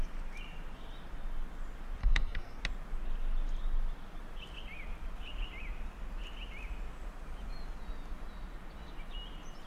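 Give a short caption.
Small birds chirping over a faint steady outdoor hiss.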